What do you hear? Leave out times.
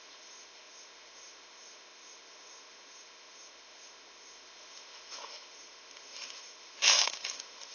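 Crickets chirping steadily in a rhythmic high pulse.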